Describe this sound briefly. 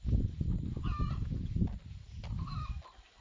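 A domestic rooster crowing.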